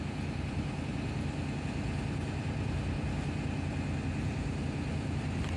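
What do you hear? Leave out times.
School bus engine idling at the curb: a steady, even low rumble.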